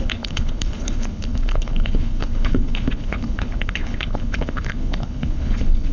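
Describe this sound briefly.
Kitten eating wet cat food chunks in gravy from a saucer: quick, irregular wet chewing clicks that go on throughout.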